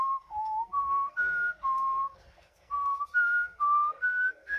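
A man whistling a tune: a run of short, clear notes stepping up and down in pitch, with a brief pause about halfway through.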